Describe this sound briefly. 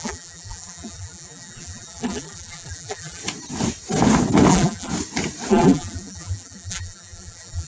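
Bed sheet rustling and swishing as it is handled, shaken out and flung over a bed.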